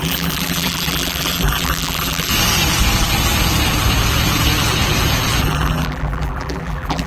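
Cordless impact driver running steadily, driving a screw to fasten a dryer vent hood to the RV's wall. It stops about five and a half seconds in, followed by a few light clicks.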